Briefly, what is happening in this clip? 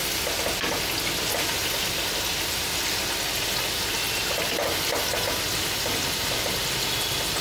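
Urad dal vadas deep-frying in hot oil in a kadhai: a steady sizzle with a few scattered light clicks.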